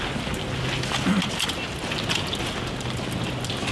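A few sharp clicks and rattles of handled rifles and gear, about a second and a half and again two and a half seconds in, over steady outdoor background noise with a faint low hum.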